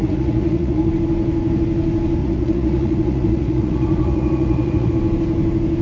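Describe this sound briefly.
Semi-truck's diesel engine and tyres droning steadily inside the cab at highway speed, with a steady hum running through the rumble.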